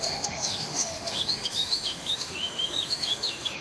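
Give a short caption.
A flock of gulls calling over and over in short, high, chattering cries around a boat, over a steady rushing background.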